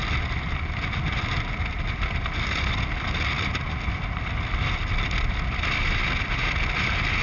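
Land yacht sailing across a hard, dry lake bed: steady wind buffeting the microphone over the rolling noise of the wheels.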